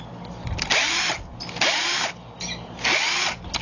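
Cordless power driver backing out the bonnet screws of a plastic irrigation valve, in short runs of about half a second, each spinning up and winding down. There are three runs, and a fourth starts at the end.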